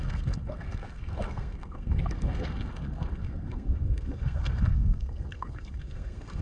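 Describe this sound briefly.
Wind buffeting the microphone over choppy water, with water slapping and splashing around a plastic kayak.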